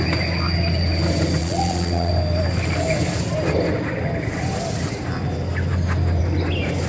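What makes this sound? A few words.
dove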